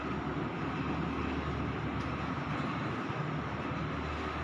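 Swaraj 8100 combine harvester's diesel engine running steadily as the machine reverses with its header raised.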